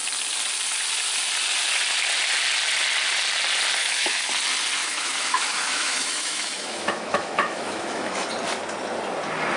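Salmon fillet sizzling in foaming nut-brown butter in a frying pan, with fresh lemon squeezed in: a steady high hiss. After about seven seconds the sizzle drops away and a few sharp clicks follow.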